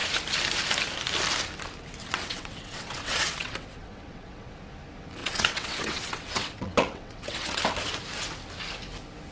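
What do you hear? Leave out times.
Cardboard box being unpacked: packing tape torn off.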